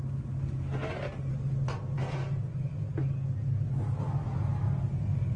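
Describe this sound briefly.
Steady low mechanical hum, with scattered clicks, knocks and metal clatter from work at a charcoal roasting oven and its metal lid.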